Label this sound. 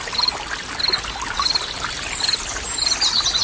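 stream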